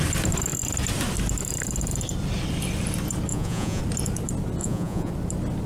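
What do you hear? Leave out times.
Handling noise from fishing gear in a kayak while a hooked pike is played on a bent rod.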